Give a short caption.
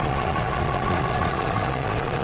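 Ram 2500 pickup's engine running at low revs as the truck crawls down bare rock.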